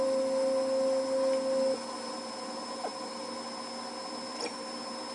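NymoLabs CNC with its 10-watt diode laser module cutting 1/8-inch birch plywood: a steady mid-pitched machine hum that drops away a little over one and a half seconds in, over a faint high whine that runs throughout, with a couple of light ticks.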